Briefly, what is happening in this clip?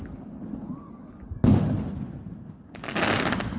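Aerial firework shells bursting overhead.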